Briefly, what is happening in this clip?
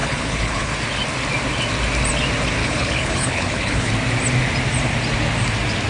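Steady low rumble of road traffic.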